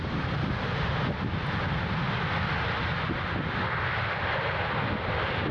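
Airbus A320-family airliner's jet engines during the landing rollout, a steady rushing noise, with wind buffeting the microphone underneath.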